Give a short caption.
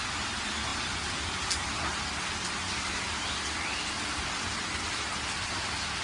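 Steady background noise: an even hiss with a low rumble underneath and a few faint ticks.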